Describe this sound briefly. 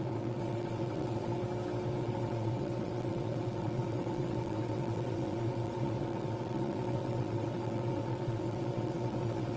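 Lathe motor running at a constant speed with a steady hum of several held tones, spinning a resin pen blank while a finishing pad is held against it.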